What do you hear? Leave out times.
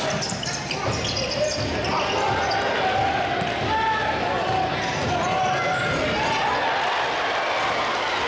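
Basketball game sound in a large, echoing gymnasium: a ball bouncing on the hardwood court among indistinct voices of players and spectators.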